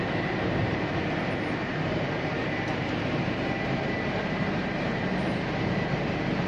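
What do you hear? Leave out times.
Sugarcane crushing machine (cane carrier and five-roller mill) running, a loud steady mechanical din.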